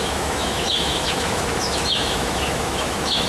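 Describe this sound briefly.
House sparrows chirping at a seed feeder.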